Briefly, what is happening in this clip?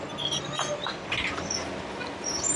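Steel spoon clinking and scraping in small stainless-steel bowls, mixed with chewing and mouth sounds: several sharp clinks.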